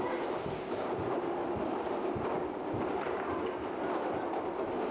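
Plastic wheels of a large toy dump truck rolling and rattling over a hardwood floor as it is pushed along, a steady rumble with small irregular knocks.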